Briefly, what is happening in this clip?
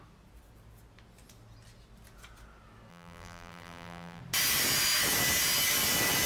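Angle grinder cutting through a steel saw-blade knife blank; after it stops, its whine falls steadily as the disc spins down.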